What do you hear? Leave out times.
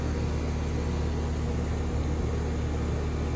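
2017 Comfortmaker 5-ton heat pump outdoor unit running in heat mode: a steady low hum from the compressor and fan.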